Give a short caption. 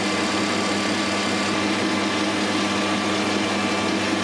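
Mini metal lathe running at a steady speed with its three-jaw chuck spinning: an even motor and drive hum with several held tones.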